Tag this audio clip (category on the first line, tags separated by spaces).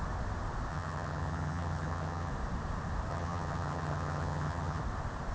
Soundscapes > Nature
alice-holt-forest meadow natural-soundscape nature phenological-recording raspberry-pi soundscape